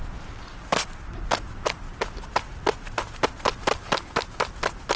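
A quick run of sharp hand slaps, starting about a second in and speeding up to about four a second. A man is beating his hands against his body and clothing to warm fingers gone numb with cold.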